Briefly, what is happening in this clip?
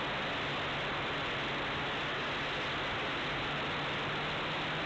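Wilga plane's engine and propeller running in flight, heard as a loud steady drone.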